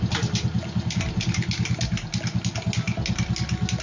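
Motorcycle engine idling with an even putt of about eight or nine beats a second, with a fast, irregular ticking over it.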